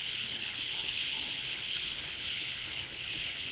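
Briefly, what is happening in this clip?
Butter sizzling as it melts and foams in a hot non-stick pan, stirred with a wooden spatula.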